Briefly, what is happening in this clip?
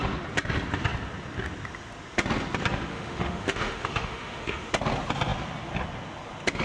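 Fireworks display.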